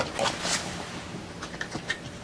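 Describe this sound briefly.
Small clicks and rustles of die-cast toy cars being handled and picked out from among others.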